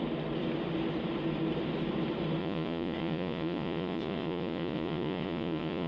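Steady jet airliner cabin noise while taxiing: an even rush of engine and air-conditioning noise with a low hum.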